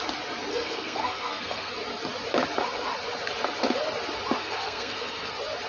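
Light clicks and taps of plastic connectors and wires being handled, the sharpest about two and a half seconds in, over a steady background hiss.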